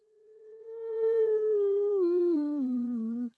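A man humming one long, drawn-out note that holds and then slides down in small steps for about three seconds, a thinking "hmmm" while working out the answer.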